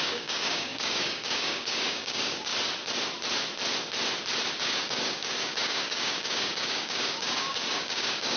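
Artificial lightning: a fast, steady string of loud high-voltage electric sparks cracking about three times a second, stopping shortly before the end.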